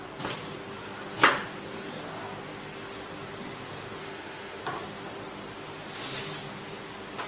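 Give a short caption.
Kitchen knife knocking on a wooden cutting board while dicing soft pieces.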